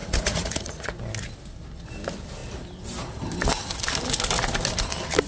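Irregular clicks and light rattles of a wire pigeon cage being handled, with three sharper knocks: one just after the start, one past the middle and one near the end.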